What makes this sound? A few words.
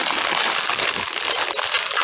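plastic wrapper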